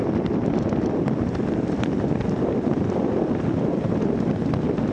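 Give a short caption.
Steady wind noise buffeting the microphone of a camera carried on a moving bicycle.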